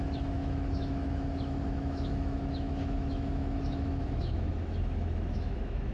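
Steady low rumble from railcars standing at the station, with a steady hum that cuts off about two-thirds of the way through, and a bird chirping short high notes about twice a second.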